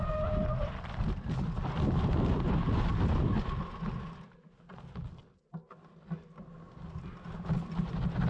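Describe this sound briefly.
Mountain bike descending a steep trail: tyre and wind rumble on the handlebar-mounted camera.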